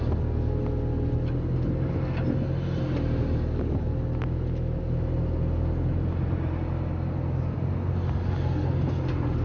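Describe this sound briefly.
Kato excavator's diesel engine running steadily at working speed while the arm and bucket press into wet mud.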